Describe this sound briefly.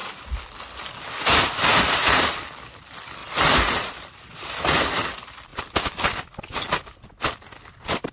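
Thin plastic shopping bags stuffed with clothes crinkling and rustling as they are handled, in irregular bursts with sharp crackles.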